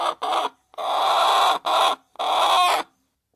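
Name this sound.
chicken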